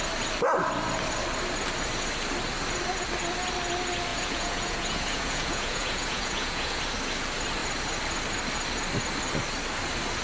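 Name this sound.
dog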